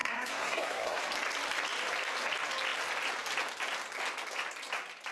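A group of children and adults applauding, many hands clapping at once. It starts suddenly, thins out near the end and stops.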